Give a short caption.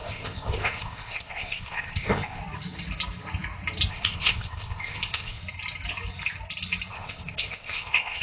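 Cooking oil heating in a wok, crackling with many scattered sharp pops.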